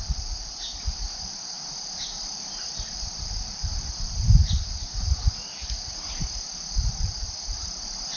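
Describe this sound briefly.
Steady high-pitched chorus of late-summer insects, such as crickets, running without a break. Irregular low rumbles and thuds come and go under it.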